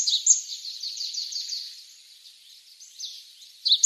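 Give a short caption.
Great tit singing.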